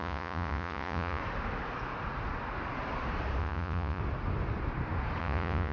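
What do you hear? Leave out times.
Rushing noise of a bike ride along city streets: wind over the microphone mixed with passing car traffic.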